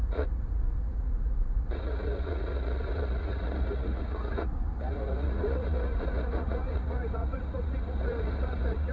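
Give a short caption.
Car engine idling, a steady low rumble inside the cabin, with indistinct voices talking over it for much of the time.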